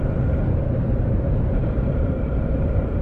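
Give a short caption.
Motorcycle engine running steadily at road speed, with heavy wind rush over the bike-mounted microphone.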